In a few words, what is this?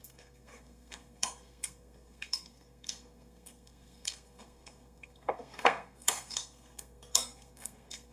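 chopsticks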